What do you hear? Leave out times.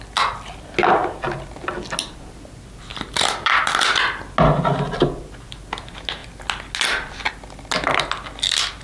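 Boiled king crab leg shell being cracked and snapped apart by hand.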